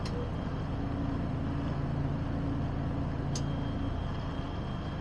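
Heavy truck's diesel engine running steadily at low revs, heard from inside the cab as a low hum, while traffic passes at a roundabout.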